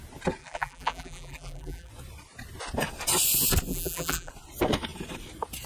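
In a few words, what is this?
brad nailer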